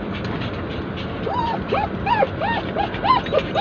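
Poodles whining in a car's back seat: a run of short, high whimpers that rise and fall, about two or three a second, beginning about one and a half seconds in over a steady background hum. This is the dogs fretting at being left by their owner.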